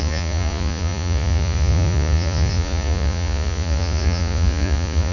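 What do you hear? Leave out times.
Insects chirping.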